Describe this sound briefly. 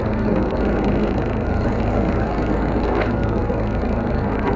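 A shrimp trawler's engine running steadily as the net drum winds in the trawl net, with a few faint knocks.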